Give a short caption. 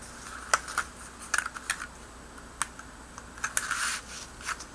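Cardstock strips sliding and rustling as they are woven over and under through a slotted cardstock sheet, with irregular sharp clicks and taps of card against a cutting mat, over a steady background hiss.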